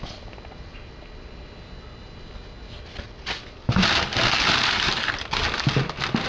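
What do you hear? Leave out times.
Gloved hands handling a cardboard parts box and AC compressors on a shop floor: scattered knocks and clicks.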